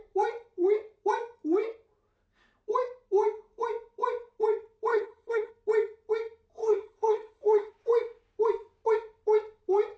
Sound effects > Human sounds and actions
Alien - Cheer 8 Oink
Alien / Weird / Other worldly or fake-culture like applauses. I should have stuck to one kind of either bops or chicks or "ayayayay" rather than making multiple different kinds, the result would have been more convincing. Also only 13 different takes is a little cheesy. I find those applause type things need around 20-30. A series of me recording multiple takes in a medium sized bedroom to fake a crowd. Clapping/talking and more original applause types, at different positions in the room. Recorded with a Rode NT5 XY pair (next to the wall) and a Tascam FR-AV2. Kind of cringe by itself and unprocessed. But with multiple takes mixed it can fake a crowd. You will find most of the takes in the pack.
Alien, alternate, applause, experimental, FR-AV2, individual, indoor, NT5, original, person, Rode, single, solo-crowd, Tascam, weird, XY